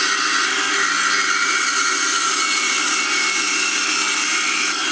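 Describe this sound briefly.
Bandsaw running and ripping strips off a hardwood block: a steady sawing hiss over the machine's hum.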